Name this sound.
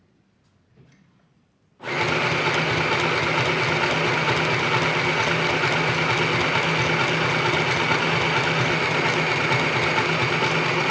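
sewing machine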